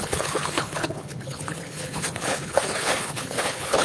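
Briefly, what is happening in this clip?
Hands sloshing and squeezing wet, grainy red dirt in a tub of muddy water, with water trickling and gritty grains crunching and dribbling off a soaked lump of dirt.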